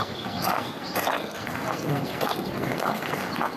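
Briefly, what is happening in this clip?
Footsteps crunching on loose gravel at a steady walking pace, one step after another.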